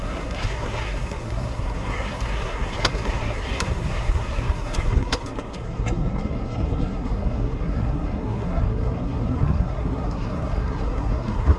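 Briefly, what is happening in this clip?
Bicycle riding along city streets: a steady low rumble of road and wind on the microphone, with scattered rattles and clicks from the bike and a faint steady hum.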